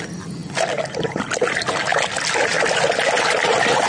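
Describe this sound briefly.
A hand swishing a plastic toy truck through a tub of frothy muddy water, sloshing and splashing as it is washed.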